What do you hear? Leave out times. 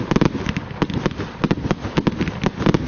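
Fireworks display.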